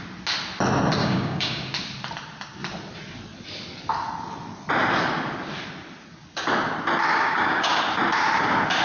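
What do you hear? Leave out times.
Table tennis rallies: the celluloid-type ball clicking off rubber bats and bouncing on the table in quick exchanges of sharp ticks, with short pauses between points.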